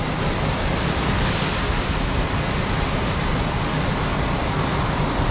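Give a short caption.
Heavy corn-harvest machinery running steadily: a low engine hum under a loud, even rush of machine noise.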